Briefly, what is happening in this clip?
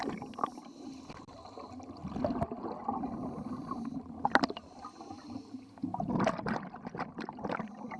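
Scuba regulator exhaust underwater.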